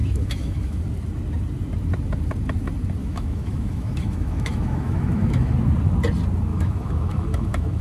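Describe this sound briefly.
Burger patties and buns frying on a flat-top griddle, with scattered clicks and scrapes of a metal press and spatula on the plate, over a steady low rumble.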